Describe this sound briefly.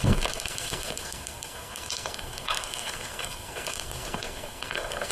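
Aluminium foil wrapping of a food-bar brick crinkling and crackling as it is peeled open and handled.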